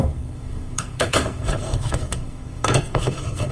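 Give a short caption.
Screwdriver working the screws of a CPU heatsink loose, with irregular sharp metal clicks and ticks, some louder knocks among them.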